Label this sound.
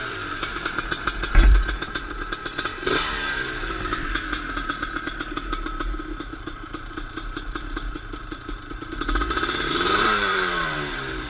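ATV engine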